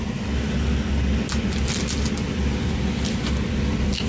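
Steady low background hum with a few faint clicks from items being handled.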